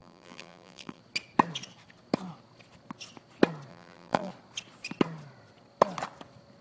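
Tennis ball struck with rackets and bouncing on a hard court in a quick rally: sharp pops about once a second, with two close together early on.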